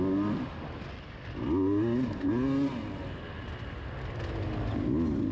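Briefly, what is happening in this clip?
Off-road dirt bike engine revving in about four short bursts of throttle, dropping back to a lower run between them, as it picks its way along a wooded singletrack trail.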